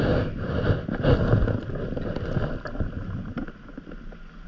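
Wind buffeting the microphone in uneven gusts, strongest in the first second and easing off, with a few faint clicks.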